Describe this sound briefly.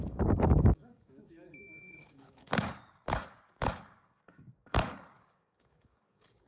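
Shotgun shots during a practical shooting stage.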